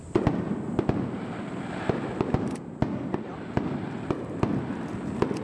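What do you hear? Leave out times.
Aerial firework shells bursting in quick succession.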